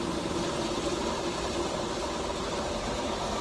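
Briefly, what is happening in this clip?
Automatic car wash machine working over the car, heard from inside the cabin: rotating brushes and water spray make a steady rushing noise on the roof and windows.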